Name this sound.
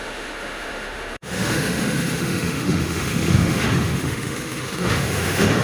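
engine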